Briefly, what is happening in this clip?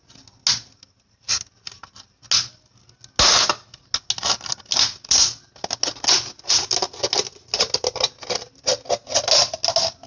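Small stones clicking and rattling against hard plastic and a ceramic bowl as they are handled.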